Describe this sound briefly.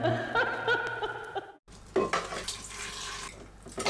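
Chopped avocado and frozen blueberries scraped with a wooden spoon from a glass bowl into a plastic blender jug: a few scattered soft knocks and clatters over a low hum.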